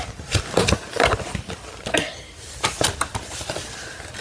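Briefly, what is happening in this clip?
A cardboard box being opened by hand: a string of sharp tearing snaps as tape and flaps are pulled at, the first the loudest.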